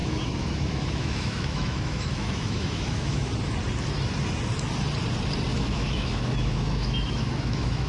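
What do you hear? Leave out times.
Steady outdoor street noise with a low engine rumble from road traffic.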